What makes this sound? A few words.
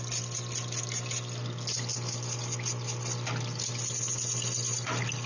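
scrub brush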